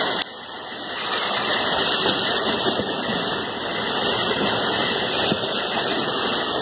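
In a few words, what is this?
rushing water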